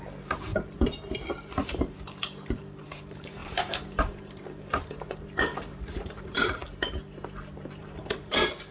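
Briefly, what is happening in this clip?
Eating at the table.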